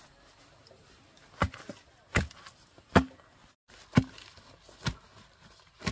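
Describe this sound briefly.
A digging tool chopping into dry soil.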